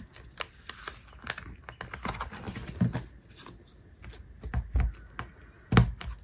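Light clicks and rustles of clear plastic binder pocket pages and photocards being handled: a sleeve page is turned over on the binder rings and a pocket is pried open. There is a louder knock about five and a half seconds in.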